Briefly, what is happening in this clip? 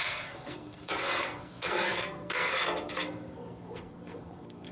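Flat metal scraper pushed in repeated rasping strokes across a warm, water-sprayed Blackstone griddle top, scraping off cooked-on food residue.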